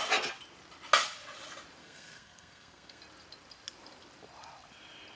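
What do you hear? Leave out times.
Metal tongs clattering against a steel wok while skewered pork fries in oil.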